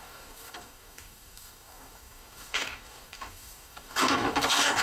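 Steel band-saw blade being worked onto a sawmill's band wheels: a brief metal scrape near the middle, then a louder burst of scraping and rattling as the blade flexes against the wheel and housing near the end.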